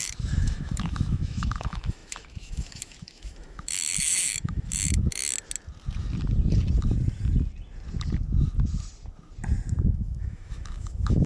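Fly reel's click-and-pawl drag buzzing as line is pulled off it, in two short bursts, one at the start and one about three and a half seconds in, with a few single clicks after the second. A low wind rumble on the microphone runs underneath.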